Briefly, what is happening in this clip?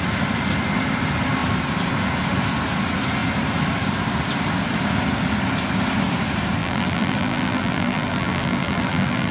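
Large diesel farm machinery running steadily under load, with a faint steady whine above the engine noise.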